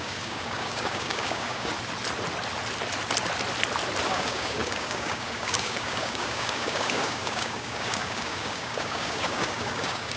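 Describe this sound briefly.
Waves washing on a beach: a steady, quiet wash of surf noise with faint scattered ticks and a low hum underneath.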